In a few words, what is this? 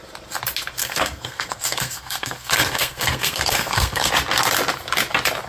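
plastic bag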